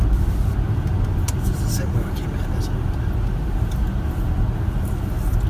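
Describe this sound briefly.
Steady low rumble of a car driving, heard from inside the cabin: tyre and engine noise on a winding road.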